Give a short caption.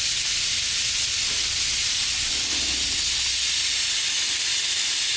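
Compressed-air coolant mister on a belt grinder spraying an air-and-water mist from its nozzle: a steady, high hiss.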